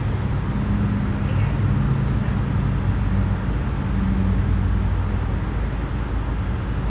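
A steady low rumble of background noise, with no distinct events.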